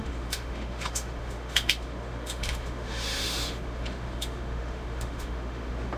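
Table eating sounds: scattered sharp clicks of chopsticks and chewing, with a short hissing noise a little past two and a half seconds in, over a low steady hum.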